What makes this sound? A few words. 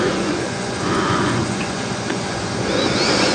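paintbrush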